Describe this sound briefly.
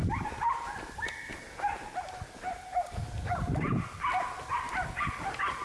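Podengo hunting dogs barking in short high yelps, quickly and over and over.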